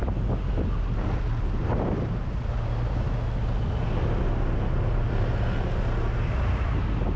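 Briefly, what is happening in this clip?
Heavy wind buffeting the microphone of a GoPro on a moving Honda PCX 150 scooter, over the steady hum of the scooter's engine and road noise.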